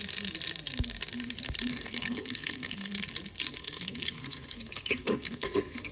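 Whole spices (cloves, cardamom, cinnamon stick, cumin seeds, bay leaf) sizzling and crackling in hot oil in an aluminium pot: a dense, steady crackle full of small pops. In the last couple of seconds a metal spatula knocks and clinks against the pot a few times.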